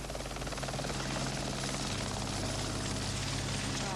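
A light jet (turbine) helicopter running steadily nearby: an even turbine hum with a fast, regular rotor beat.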